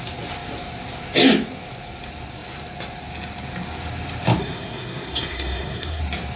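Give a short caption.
Ghee sizzling faintly under a sheet of feteer pastry in a nonstick frying pan.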